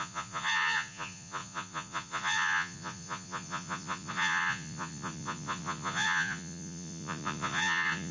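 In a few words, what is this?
rooster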